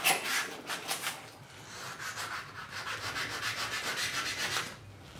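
Knife blade cutting and scraping through a block of foam, carving a taxidermy bird body to shape. There is a quick series of rasping strokes, then a steadier run of scraping that stops about four and a half seconds in.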